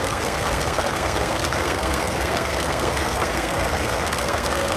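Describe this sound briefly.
Water flowing steadily in a continuous, even rush and splash like a stream.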